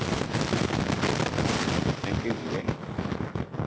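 A dense run of sharp crackles and pops, loud over faint speech, thinning out a little past two seconds in.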